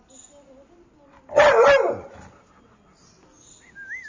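A pit bull gives one loud bark about one and a half seconds in.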